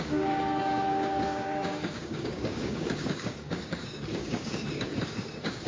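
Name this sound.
diesel locomotive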